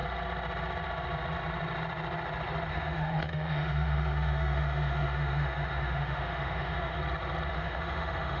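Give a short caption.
Victory Cross Country motorcycle's V-twin engine running steadily under way, with road noise.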